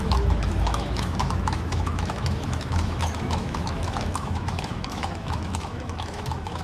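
Several walking horses' hooves clip-clopping on cobblestones, many overlapping irregular strikes.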